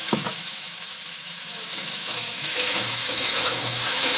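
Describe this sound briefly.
Drumstick pods, potatoes and tomatoes sizzling in hot oil in a kadhai while a metal spatula stirs them. It gives a steady frying hiss with occasional sharp clinks of the spatula against the pan.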